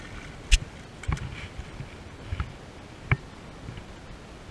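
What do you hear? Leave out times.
Handling noise from a spinning rod and reel while a fish is reeled in and landed: about six sharp clicks and knocks spread through.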